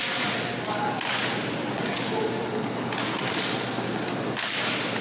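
Sharp slaps and knocks from an armed drill team's rifles and boots. There are several cracks, the loudest right at the start and another about four and a half seconds in, each echoing through a large arena.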